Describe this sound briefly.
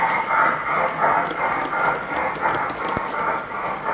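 Large-scale model passenger train rolling along its track.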